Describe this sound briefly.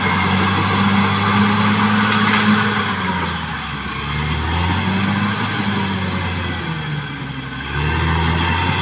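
Caterpillar D6R XL bulldozer's diesel engine running hard and steady.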